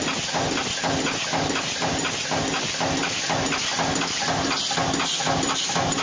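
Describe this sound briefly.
Punch press with an automatic sheet feeder running continuously, stamping in a fast, even rhythm of knocks over a steady motor hum.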